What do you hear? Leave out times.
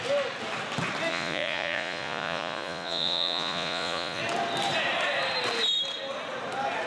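Indoor volleyball match sound.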